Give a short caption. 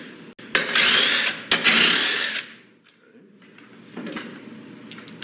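Small cordless power driver with a 10 mm socket spinning out the front support bolts of a Ford 10R80 ten-speed automatic transmission, in about six short bursts with a rising whine in each. Light metal clicks come between the bursts and after them.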